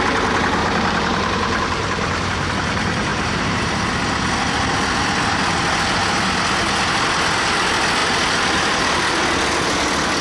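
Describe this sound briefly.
Engines of vintage farm tractors and an old truck running at low speed as they pass one after another, a continuous engine sound that changes in pitch as each vehicle goes by.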